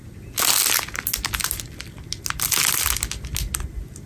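Small plastic bags of diamond painting drills crinkling as they are handled: a louder rustle about half a second in, then scattered crackles.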